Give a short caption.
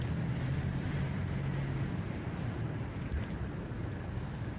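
Steady low rumble of street traffic.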